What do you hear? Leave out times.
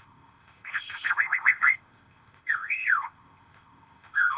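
Black-naped oriole (kepodang) calling in about five bursts of quick, fluty whistles that sweep up and down, with short pauses between them: a call played as a lure to draw other orioles.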